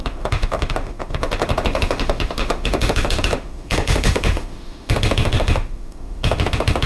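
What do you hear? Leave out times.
Keys of a TRS-80 Model 100 portable computer's keyboard clacking in quick runs of presses with short pauses between, as the keys are tested one after another.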